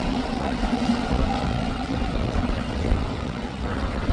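Outboard motors on a center-console boat running at speed, the hull pounding through choppy water, with a steady noisy rumble and gusts of wind on the microphone.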